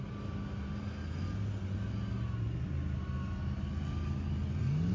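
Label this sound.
truck engine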